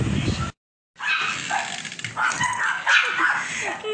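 A small dog's short, high barks and whines. They come after a low rumbling noise that cuts off suddenly, with a moment of dead silence about a second in.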